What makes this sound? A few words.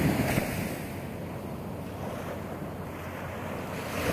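ocean waves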